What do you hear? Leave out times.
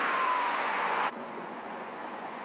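Fire engine siren on a wail.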